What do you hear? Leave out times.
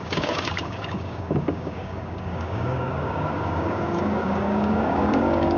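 A few sharp knocks from fish being handled in a bass boat's livewell.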